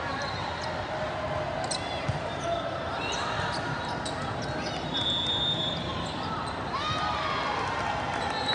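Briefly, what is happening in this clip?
Indoor volleyball game play: the ball being struck and bouncing, short high sneaker squeaks on the court floor, and a steady din of spectator and player voices in a large gym.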